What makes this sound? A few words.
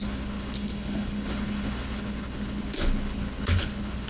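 computer keyboard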